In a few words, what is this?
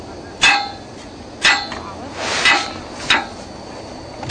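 metal strikes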